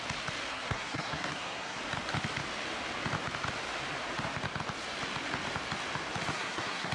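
Firework battery firing many shots in quick succession, with dense, continuous crackling like heavy rain and frequent small pops.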